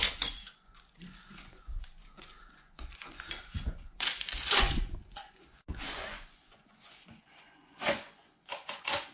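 PLA 3D prints being pried off printer build plates with a metal scraper, with a flexible build sheet bent to pop a print free: irregular scrapes and sharp cracks as the parts release, with a longer scrape about four seconds in.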